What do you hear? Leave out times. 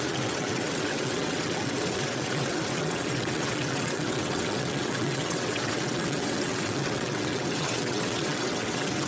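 Bathtub tap running, a steady stream of water pouring into a filling tub and splashing over a bubble bar held in the flow.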